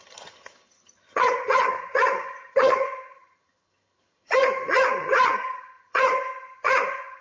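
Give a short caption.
Red Doberman puppy throwing a tantrum: volleys of short, sharp barks.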